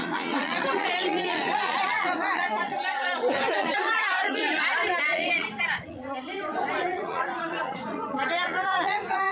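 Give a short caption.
Many women's voices talking over one another in a lively crowd chatter, with no single voice standing out.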